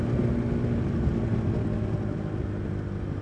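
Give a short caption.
Husqvarna Svartpilen 401's single-cylinder engine under way.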